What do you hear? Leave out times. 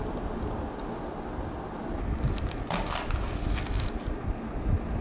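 Kitchen knife chopping green chillies on a wooden chopping board.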